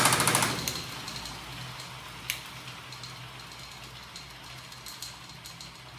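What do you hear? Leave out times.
Home-built magnet-motor machine of electric motors, flywheels and spring-loaded levers running with a steady hum and a fast mechanical rattle.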